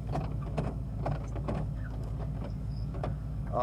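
Windshield wipers of a 1970 Plymouth Cuda sweeping across the glass, with faint regular strokes about twice a second. Underneath is the steady low hum of the car's 383 V8 engine running.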